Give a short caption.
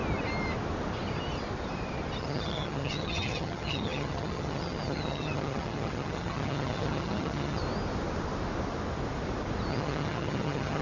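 Steady rushing outdoor noise with small birds chirping in scattered bursts.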